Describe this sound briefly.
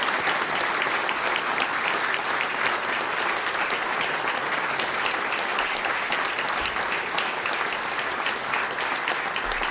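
A large audience applauding.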